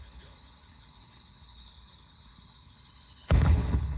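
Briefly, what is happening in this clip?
Aerial fireworks booming.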